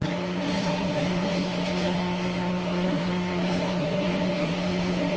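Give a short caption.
Straw hammer mill and pellet mill production line running, crushing straw.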